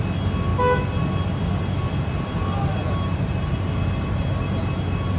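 Steady low rumble of airport traffic and engine noise, with one short pitched toot just under a second in.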